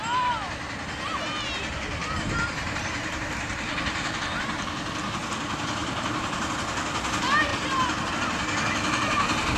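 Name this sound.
steam train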